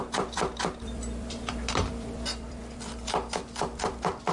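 Kitchen knife chopping finely on a cutting board, mincing carrot and then onion: a quick run of knife strikes, about four to five a second, then a pause of about two seconds with a few scattered taps, then quick even chopping again.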